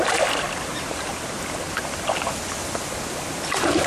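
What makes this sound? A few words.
water splash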